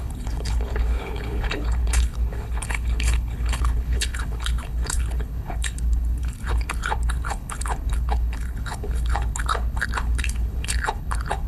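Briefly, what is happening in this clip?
Close-miked eating sounds: a person chewing and biting food, with many small wet crunches and crackles, over a steady low hum.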